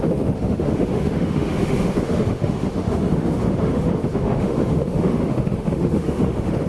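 Wind rushing over the microphone of a camera on a moving bicycle: a steady, loud low rumble.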